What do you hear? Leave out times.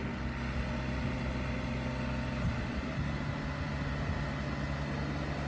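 Komatsu PC27MRX-2 mini excavator's three-cylinder Komatsu 3D82AE diesel engine running steadily while the boom and arm are worked hydraulically.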